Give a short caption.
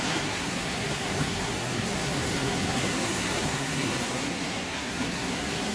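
Busy road traffic, with London double-decker buses, vans and cars passing close by, a steady mix of engine and tyre noise.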